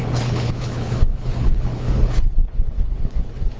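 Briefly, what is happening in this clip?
Steady low hum of kitchen equipment under repeated clinks, scrapes and knocks of metal utensils and a waffle iron being worked.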